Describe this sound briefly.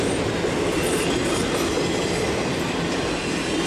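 Freight train of autorack cars rolling past close by, a loud steady rumble and clatter of steel wheels on rail.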